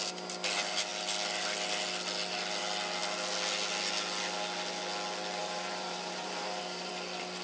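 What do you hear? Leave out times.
Tractor-driven Woodland Mills wood chipper running at speed and chewing through leafy brush, a steady machine hum under the noise of branches being chipped.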